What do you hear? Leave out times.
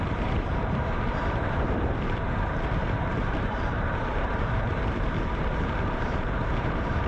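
Steady wind rush and road noise on a bike-mounted camera's microphone as a road bike is ridden at about 25 mph, with a faint steady hum underneath.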